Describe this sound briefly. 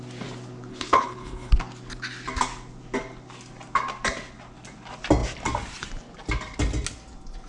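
Scattered light clicks and clatter of a dog moving about on a tiled kitchen floor.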